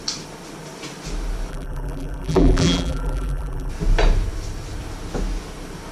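Refrigerator door and the things in it being handled: a few separate knocks and clatters, the loudest about two and a half seconds in with a brief ring after it, and a sharp click near the end as the fridge door shuts.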